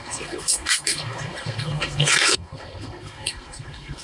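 Bonsai pruning scissors snipping small Zelkova twigs: two sharp snips close together about a second in, then a longer, louder cut about two and a half seconds in.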